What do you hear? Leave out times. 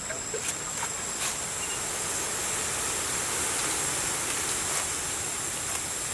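Cleaver slicing through raw salmon flesh on a wooden board, with scattered sharp clicks and knocks of the blade, over a steady high-pitched insect drone.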